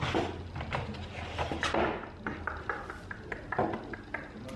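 Light clatter of kitchen things handled on a countertop: scattered clicks and knocks of bowls, containers and utensils, with one louder knock about two seconds in.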